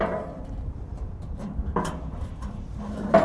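Metal shank of a hitch-mounted motorcycle carrier being pushed into a vehicle's receiver hitch, metal scraping on metal, with three louder clanks that ring briefly. The loudest clank comes near the end.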